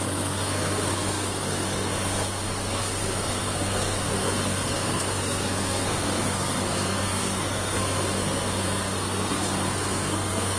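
Gas-heated cotton candy machine running as floss is spun: a steady low motor hum from the spinning head over an even hiss.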